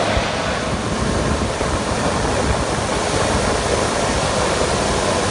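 Jet boat underway on a river: a steady low engine drone under loud rushing water and wind buffeting the microphone.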